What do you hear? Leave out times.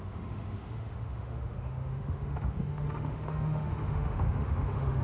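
Chevrolet C8 Corvette Stingray's mid-mounted 6.2-litre V8 running at low revs as the car rolls slowly, a steady low rumble.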